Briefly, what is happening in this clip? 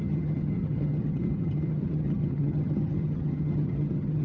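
Cabin noise inside a Boeing 767-300 climbing out after takeoff: the steady low rumble of the jet engines and airflow.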